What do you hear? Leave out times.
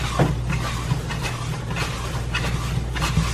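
Hands rounding a ball of yomogi bread dough on a floured wooden board: soft rubbing and patting of dough against the wood, with a few sharper knocks.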